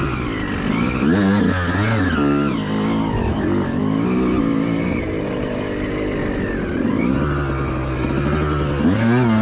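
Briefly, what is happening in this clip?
Two-stroke enduro motorcycle engines (a KTM 150 and a Yamaha YZ125) at low speed on rough ground. The throttle is blipped again and again, so the pitch keeps climbing and dropping back rather than holding a steady note.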